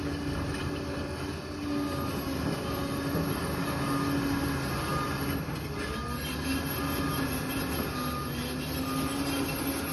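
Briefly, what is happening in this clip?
Liebherr 746 crawler dozer working, its diesel engine running steadily with the clatter of its tracks.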